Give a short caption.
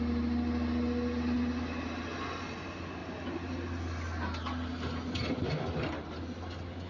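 Diesel engines of a Kobelco hydraulic excavator and a dump truck running steadily.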